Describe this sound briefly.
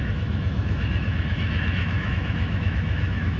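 Freight train tank cars rolling past close by: a steady rumble of steel wheels on rail, with a higher hiss over it that swells and fades a few times.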